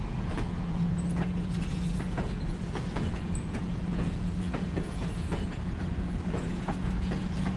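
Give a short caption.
Streamlined stainless-steel passenger coaches rolling slowly past, their wheels clicking over rail joints over a steady low hum.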